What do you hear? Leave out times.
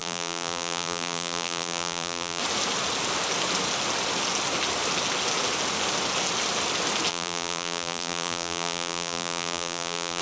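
Steady rain falling: an even hiss with scattered louder drop ticks.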